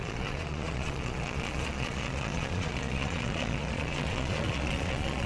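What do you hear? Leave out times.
Car engines rumbling as cars drive slowly past at low speed.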